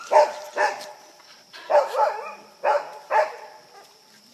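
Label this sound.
dog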